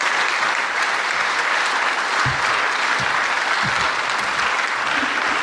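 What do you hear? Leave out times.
Audience applauding, starting suddenly.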